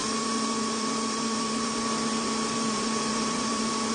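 Electric hand drill spinning up to full speed and running steadily with a high whine, driving a freshly sharpened 3 mm twist bit on a test in steel.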